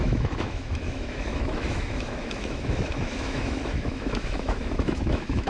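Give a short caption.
Santa Cruz Hightower full-suspension mountain bike riding over a bumpy dirt singletrack: a steady rolling rumble of the tyres, with many rattling clicks and knocks from the bike over the rough ground.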